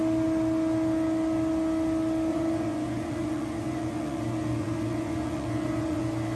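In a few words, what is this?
machinery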